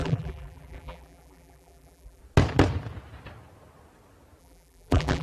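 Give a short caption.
Daytime fireworks shells bursting overhead.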